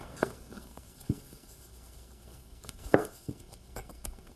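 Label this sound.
file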